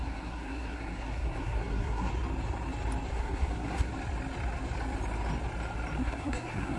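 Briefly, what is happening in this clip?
Diesel engines of a Massey Ferguson tractor and a JCB 3DX backhoe loader running together, a steady low rumble as the tractor moves its trailer in beside the digging backhoe.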